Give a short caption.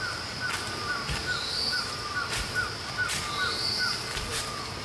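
Forest ambience.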